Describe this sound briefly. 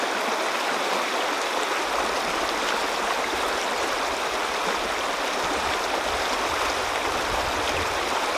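Shallow river running fast over rocks: a steady rushing of water.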